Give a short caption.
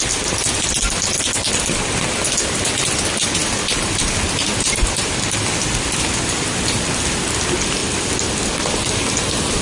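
Steady rain falling.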